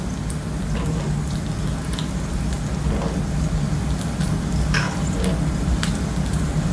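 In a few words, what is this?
sizzling pan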